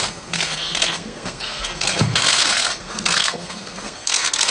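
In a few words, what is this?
camera shutter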